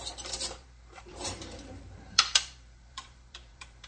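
Plastic jar of chopped garlic being handled and opened: rustling and scraping as the screw lid is twisted off, then two sharp clicks a little over two seconds in, followed by a few light ticks.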